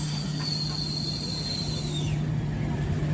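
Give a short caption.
Randen electric tram at a platform humming steadily.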